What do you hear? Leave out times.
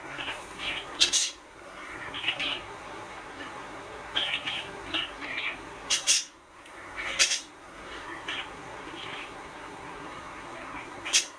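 Pet budgerigars chattering in short chirps and warbles, broken by a few brief, louder squawks, over a steady low background hum.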